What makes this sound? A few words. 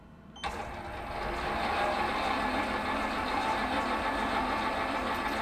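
lathe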